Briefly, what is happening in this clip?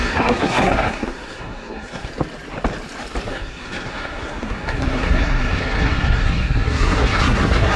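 Wind rushing over the camera microphone while a mountain bike rolls fast over dirt singletrack, with tyre crunch and the bike rattling over bumps.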